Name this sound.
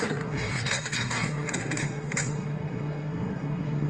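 ice cubes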